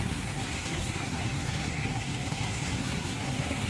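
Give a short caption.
Large vertical band sawmill running and cutting lengthwise through a big log: a steady machine drone under a broad sawing hiss.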